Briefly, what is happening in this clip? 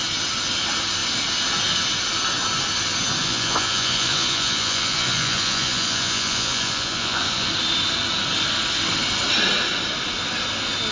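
Steady, loud industrial machinery noise filling a large fabrication hall.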